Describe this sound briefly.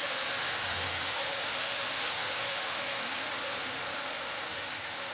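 Okra, onions and tomatoes sizzling in a hot kadhai as liquid is poured in.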